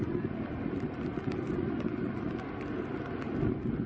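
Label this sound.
jet airliner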